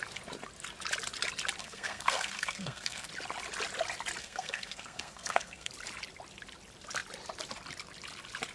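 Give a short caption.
Shallow water splashing and trickling in small, irregular bursts, with sharp little clicks and slaps in between.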